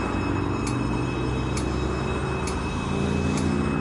Brugge, België - Red light signal
During an heavy traffic at the Katelijnepoort, a red light signal sounds the traffic for blind people. The swing bridge sounds its alarm because a barge is approaching.
Brugge, Belgium, 16 February 2019, 10:00